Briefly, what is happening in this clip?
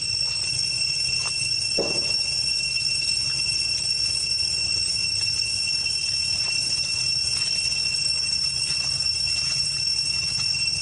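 Cicadas droning steadily on one high pitch, over a low steady rumble.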